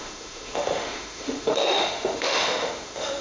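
Wooden toy train track pieces knocking and clacking against each other and the hardwood floor as they are handled and fitted together: a string of irregular knocks, the loudest two about halfway through.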